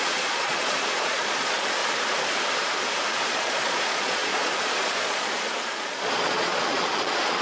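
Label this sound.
stream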